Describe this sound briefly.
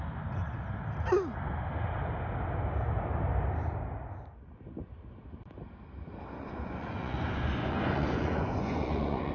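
Jet airliner engines at high power on a takeoff, a steady roar with a high whine. It comes in two stretches, both cutting off abruptly.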